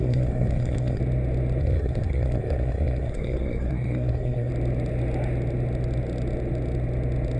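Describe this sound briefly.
Car cabin noise while driving: a steady low engine and road hum that holds constant throughout.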